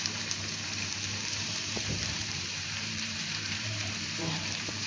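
Potatoes frying in spice masala in a metal kadhai: a steady sizzle, with a few faint ticks.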